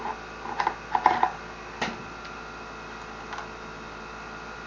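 A few light clicks and knocks from hands handling an electric fan motor and its wire leads as it is fitted into the fan housing, bunched in the first two seconds with a sharper click about two seconds in, over a steady background hum.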